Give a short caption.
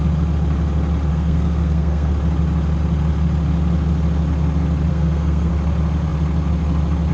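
Hitachi Zaxis 210F-5G excavator's diesel engine idling, a steady low hum that does not change.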